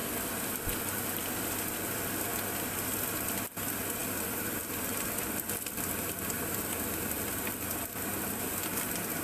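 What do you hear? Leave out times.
Sliced shiitake mushrooms, minced garlic and ginger sizzling steadily in hot oil in a wok, with scattered crackles, stir-fried and stirred now and then with chopsticks.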